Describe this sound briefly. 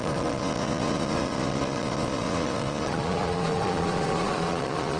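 Yamaha MT-10's crossplane inline-four engine running at highway cruising speed, heard from on the bike over a steady wind rush.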